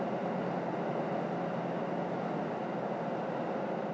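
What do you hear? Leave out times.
Kintetsu 7000 series electric train running between stations.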